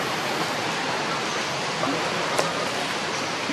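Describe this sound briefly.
Steady outdoor background hiss, with a couple of faint sharp clicks and a few faint short chirps.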